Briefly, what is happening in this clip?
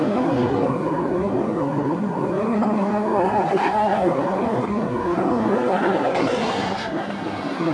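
Renault 5 and Ford Transit van engines running hard at high revs during a chase, with tyres squealing several times through the bends.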